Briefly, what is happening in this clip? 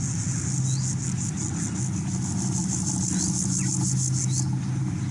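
Grasshopper stridulating, rubbing its legs to make a rapid, high-pitched pulsing buzz.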